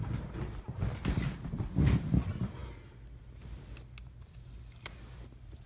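Handling noise from a phone camera being moved about: irregular knocks and rubbing for about three seconds, then quieter with a few light clicks.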